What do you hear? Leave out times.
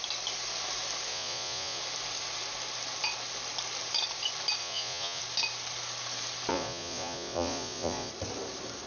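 Kale sizzling in a frying pan.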